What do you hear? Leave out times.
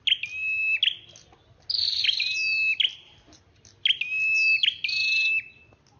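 Ashy tailorbird singing: loud, clear short notes repeated in quick succession, each a quick downward sweep into a steady whistle.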